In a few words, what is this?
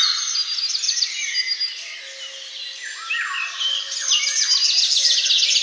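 songbirds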